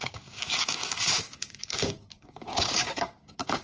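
Foil trading-card packs and a cardboard blaster box being handled: a run of short crinkles, rustles and scrapes with a few sharp clicks, loudest about a second in and again near three seconds.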